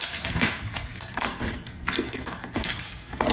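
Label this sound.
slime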